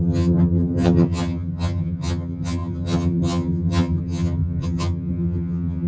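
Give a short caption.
Ratchet wrench clicking as a bolt is turned out.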